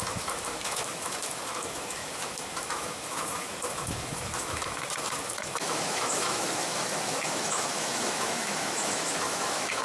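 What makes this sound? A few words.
dripping water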